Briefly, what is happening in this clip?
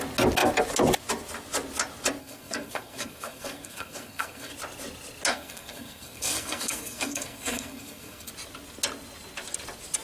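Hand tools clicking and clattering on an Onan generator's carburetor.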